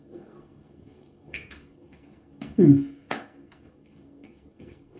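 Palms slapping alcohol-based bay rum aftershave splash onto a freshly shaved face: several sharp slaps, partly in quick pairs. With the loudest slap comes a brief falling vocal sound.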